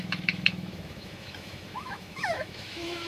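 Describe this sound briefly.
Puppies eating from a shallow tray, two quick runs of sharp wet clicks from lapping and mouthing at the food.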